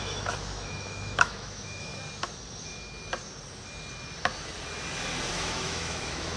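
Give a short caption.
Road traffic passing several times, each vehicle swelling and fading.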